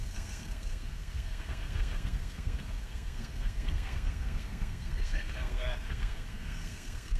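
Wind buffeting the microphone in the open air, an uneven low rumble that runs throughout. A man's voice comes through briefly about five seconds in.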